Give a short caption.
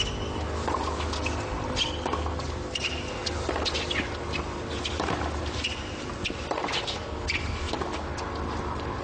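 Tennis rally on a hard court.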